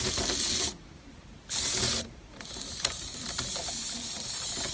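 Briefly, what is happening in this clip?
Small electric gear motors of a miniature tracked robot chassis running, with the plastic link tracks rattling over the drive wheels. The drive stops and starts again several times.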